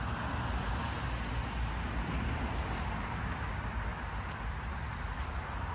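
Steady outdoor background noise: a low, fluttering rumble with a hiss above it, and a few faint, short, high chirps a few seconds in.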